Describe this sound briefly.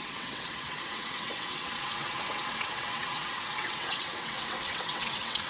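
Water running from a bathroom faucet into a sink while hands are washed under the stream.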